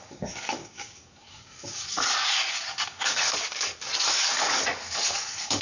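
Pages of a hardcover picture book being handled and turned: faint paper rustling and rubbing, with a few light taps in the first second.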